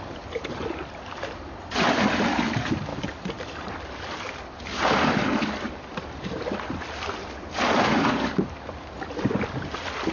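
Water splashing and sloshing in bursts about a second long, roughly every three seconds, with a softer trickle between.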